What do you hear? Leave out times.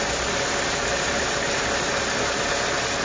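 A homemade portable sawmill's engine running steadily, holding an even, unchanging note with no cut being made.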